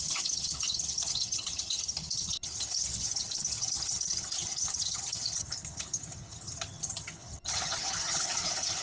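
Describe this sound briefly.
Spices and vegetables frying in hot oil in a pan.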